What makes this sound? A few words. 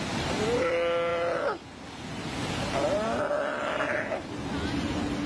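sea lion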